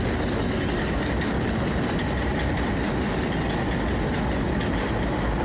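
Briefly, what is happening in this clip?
Kawasaki R142A subway train departing the station, with steady wheel-on-rail running noise.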